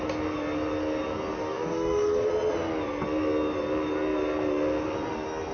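Bissell SpinWave cordless spin mop's motor running steadily as its two round pads spin over a hard floor, with a brief slight dip in pitch about two and a half seconds in.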